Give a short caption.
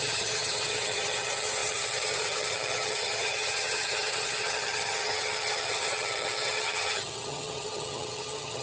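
Hand-held angle grinder running steadily and grinding steel.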